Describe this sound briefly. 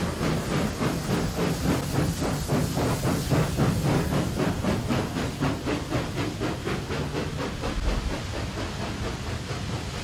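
Steam locomotives working hard as they pull away: a loud, steady hiss of steam blowing from the open cylinder cocks.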